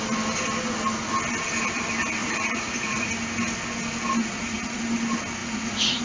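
Shop compressed air filling a heavy-truck air brake system's reservoirs as pressure climbs toward governor cutout: a steady low hum under a faint hiss, with a short high hiss near the end.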